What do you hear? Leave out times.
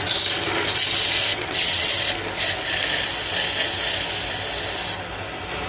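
Abrasive cloth pressed against a drill chuck spinning in a metal lathe: a steady rubbing hiss over the lathe's low hum.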